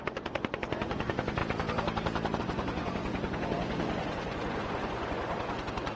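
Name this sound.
helicopter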